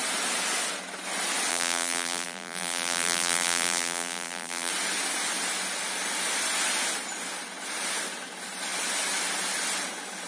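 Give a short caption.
Sand sliding off the raised bed of a dump truck in a rushing hiss that swells and fades, with the truck's engine running steadily underneath.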